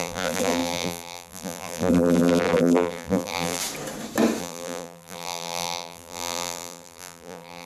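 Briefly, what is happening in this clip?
Rip hand saw cutting a wooden board along the grain.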